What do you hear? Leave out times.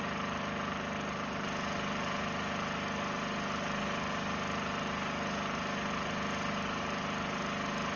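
16mm film projector running steadily, a constant mechanical hum with no change in speed.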